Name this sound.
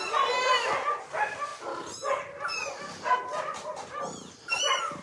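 animal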